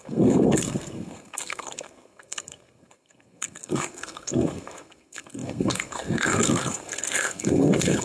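Eating stir-fried yellow noodles: chewing and slurping in short, irregular bursts with wet mouth clicks, separated by brief quiet pauses, busiest in the last few seconds.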